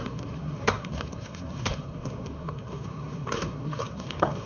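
Foil Pokémon booster packs being shuffled by hand: the plastic wrappers crinkle and give a few sharp crackles as the packs slide against one another.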